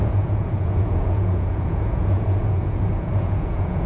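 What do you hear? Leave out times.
Toronto Rocket subway train running, heard from inside the car: a steady rumble of wheels on rail with a low motor hum.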